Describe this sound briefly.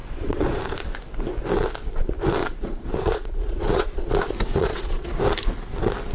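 Ice chunks coated in a sweet green powder being bitten and chewed close to a clip-on microphone: dense, continuous crunching with many sharp cracks.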